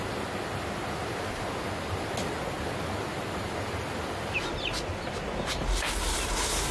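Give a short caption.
Chickens.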